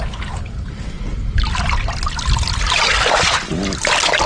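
Pool water sloshing and splashing as hands grope under submerged stones, in a few surges, loudest about three seconds in.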